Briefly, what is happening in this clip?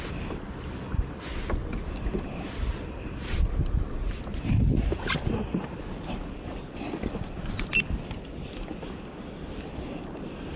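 Wind buffeting the microphone and water moving around a fishing kayak, with scattered knocks and clicks of gear being handled on board.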